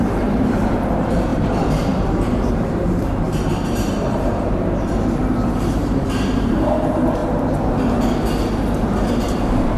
Cologne, Rautenstrauch-Joest-Museum - Entrance hall
Ambience in the foyer of the Rautenstrauch-Joest-Museum/ Cultures of the world.
During the break of a symposium groups of people stand around, talking. From the cafeteria the sound of removing dishes from the tables and preparing coffee.
Cologne, Germany, September 2013